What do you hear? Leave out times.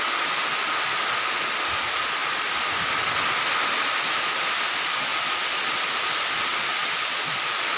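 Typhoon wind and heavy rain making a steady rushing noise.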